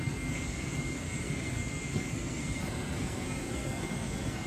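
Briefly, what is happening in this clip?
Steady airliner cabin noise inside a Boeing 777-300ER.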